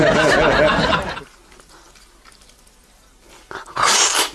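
A man laughing "hehehe" for about a second and a half. Near the end come a few noisy bites and sucks as he starts eating a piece of braised pork trotter held in his hand.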